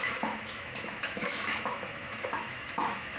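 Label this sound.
stirring pot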